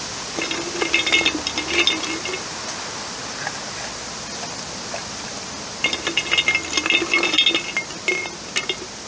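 A hand rummaging through dried plant stalks, wine corks and pine cones in a large glass jar, the pieces rattling and clinking against the glass in two bouts of about two seconds each, with a few single clicks near the end.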